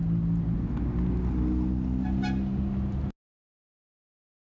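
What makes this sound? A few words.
sports car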